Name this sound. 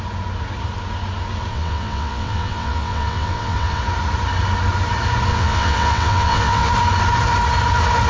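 freight train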